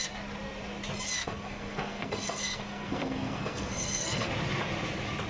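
Band-saw bone saw running with a steady hum, its blade screeching through a rohu's backbone in four short bursts as the fish is fed through and cut into steaks.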